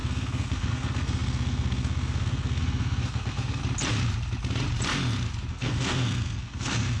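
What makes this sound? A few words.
dirt bike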